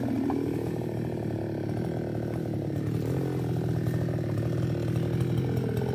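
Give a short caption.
New West 588 two-stroke chainsaw cutting into a ketapang trunk at full throttle, its pitch wavering under load.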